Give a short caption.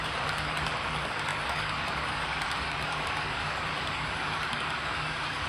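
13 mm gauge model of a Toki limited express train running along the layout's track.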